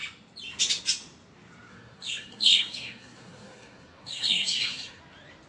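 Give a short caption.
A flock of budgerigars chirping and chattering in many short high calls.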